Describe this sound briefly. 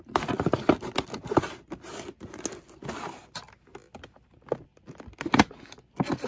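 Clear plastic toy packaging crinkling and crackling under the hands, with some tearing, as the box is worked open.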